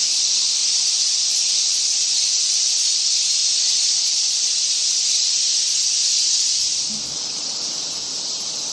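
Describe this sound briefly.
Chorus of summer cicadas in the trees, a steady, loud, high hiss.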